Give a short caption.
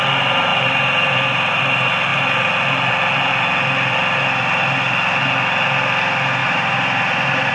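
Small garden tractor engine running steadily under load as it pulls a cultivator through the soil.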